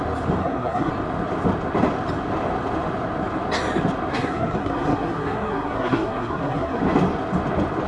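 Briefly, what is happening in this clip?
Inside a moving KiHa 110 series diesel railcar: steady running rumble of the wheels and underfloor diesel engine, with the regular clickety-clack of wheels over rail joints.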